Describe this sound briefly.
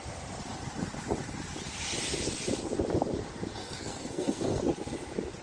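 Steam locomotive moving slowly through the station yard.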